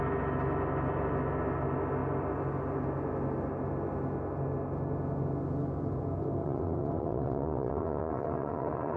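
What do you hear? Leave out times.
Several large hanging bronze gongs, played with soft mallets, ringing together in a dense wash of overtones.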